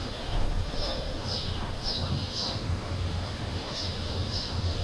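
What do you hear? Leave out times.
Birdsong: one bird repeats short, low, hooting notes in runs, over many high chirps and twitters from other birds.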